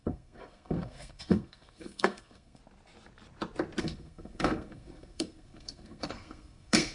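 Scattered clicks, light knocks and rustling of hands working the plastic door handle assembly and its wiring connector inside a Tesla Model S rear door, as the handle's cable is plugged in. A sharper click comes near the end.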